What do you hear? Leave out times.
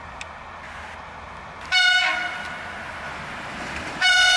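Electric locomotive horn of an approaching passenger train: a short blast.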